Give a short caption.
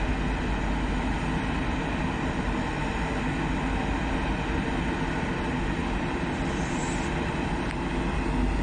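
LNER Class 91 electric locomotive powering away, its cooling fans running up.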